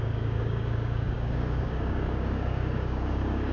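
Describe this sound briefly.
Motorcycle ridden at a steady pace: a continuous low engine and road rumble mixed with wind noise on the microphone, holding an even level throughout.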